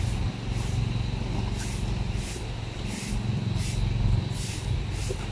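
An elephant feeding on tree leaves: short rustling, tearing sounds repeat about every two-thirds of a second as its trunk strips foliage, over a steady low hum.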